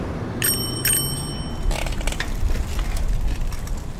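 A bicycle bell rung twice, about half a second apart, its high metallic ring fading within a second. It is followed by a low, steady rumble with faint scattered clicks.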